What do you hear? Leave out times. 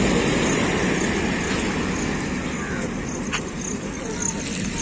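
Steady vehicle and road noise with faint voices, growing gradually quieter.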